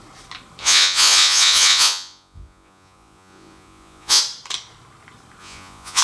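Thumb safety of a Devil Dog Arms Commander 1911 pistol clicking as it is swept up and down: sharp clicks a little past halfway and again about six seconds in. About a second in there is a louder rasp of handling noise lasting over a second.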